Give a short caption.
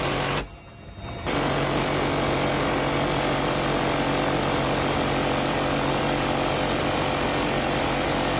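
Door-mounted 7.62 mm minigun on a UH-1Y Venom helicopter firing long continuous bursts over the helicopter's engine and rotor noise.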